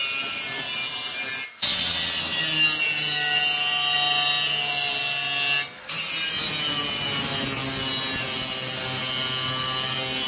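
Angle grinder with an abrasive disc grinding the edges of steel keel plates: a steady high whine over a rasping grind. It cuts out briefly twice, about one and a half and six seconds in.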